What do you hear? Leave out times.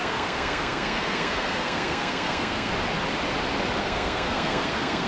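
Ocean surf breaking and washing up the beach: a steady rushing noise.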